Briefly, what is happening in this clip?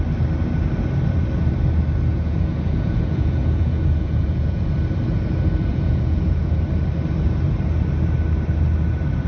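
Boeing 737-800 in its climb after takeoff, heard inside the cabin: the steady, loud rumble of its CFM56-7B engines and the airflow, with a thin steady high whine above it.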